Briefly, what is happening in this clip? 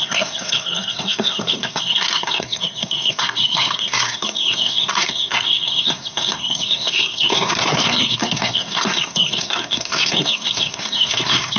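Young chickens peeping steadily in a brooder, with pecking and scratching on feed and newspaper.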